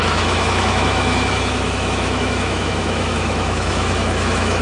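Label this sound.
tractor engine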